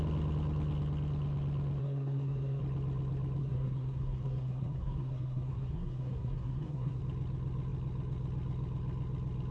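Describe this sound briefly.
2006 GMC Sierra 1500's Vortec V8 running with its muffler cut off, the exhaust leaving an open pipe: it fires up with a flare that settles into a steady idle.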